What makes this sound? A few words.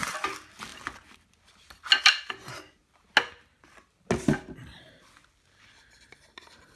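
wooden parts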